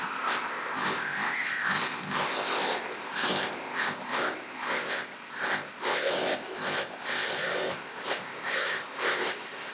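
Grave Digger monster truck's engine revving hard and repeatedly, its pitch rising and falling as the truck drives over a pile of crushed cars.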